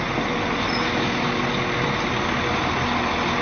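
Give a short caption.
Northern Class 195 diesel multiple unit running into the platform and braking.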